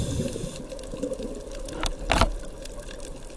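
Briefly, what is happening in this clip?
Scuba diver's regulator breathing underwater.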